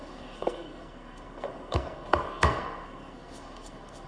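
A few light taps and knocks, the three loudest close together about two seconds in: a paper cup of paint flipped upside down and tapped down onto a stretched canvas.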